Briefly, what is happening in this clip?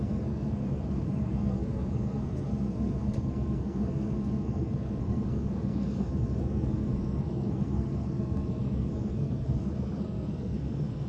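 Embraer E190-E2 airliner heard from inside the cabin while taxiing, its Pratt & Whitney PW1900G geared turbofans at low power: a steady low rumble with a constant hum.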